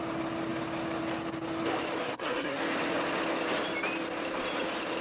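Lxd2 narrow-gauge diesel locomotive idling with a steady hum. The sound dips briefly about two seconds in.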